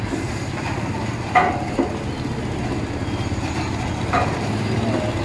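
Steady low hum of an engine running throughout, with two brief higher sounds about one and a half and four and a half seconds in.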